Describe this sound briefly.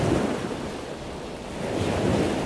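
Ocean surf.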